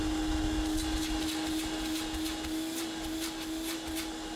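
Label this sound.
vacuum cleaner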